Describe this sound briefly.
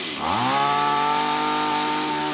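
The small two-stroke Zenoah (Komatsu) engine of a BC2310 pole hedge trimmer, just started.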